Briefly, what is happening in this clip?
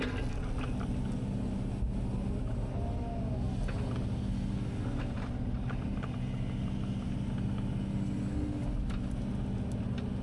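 Case hydraulic excavator's diesel engine running under load, heard from inside the cab, with scattered knocks as the bucket works.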